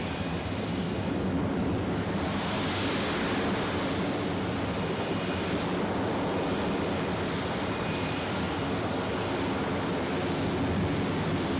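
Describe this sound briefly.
F-35B Lightning II hovering on its F135 engine and shaft-driven lift fan.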